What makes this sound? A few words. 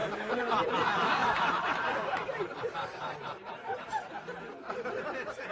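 crowd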